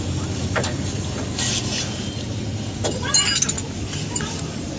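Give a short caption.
Small metal parts and hand tools handled and set down on a concrete floor: light clicks and taps.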